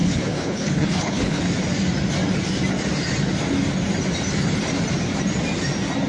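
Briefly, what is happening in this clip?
Freight train of sliding-wall boxcars rolling past at steady speed: a continuous rumble of steel wheels running on the rails.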